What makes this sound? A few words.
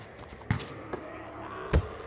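basketball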